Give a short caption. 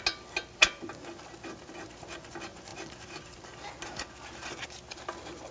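Light metallic clinks and clicks as bolts and hand tools are handled at a brake caliper bracket.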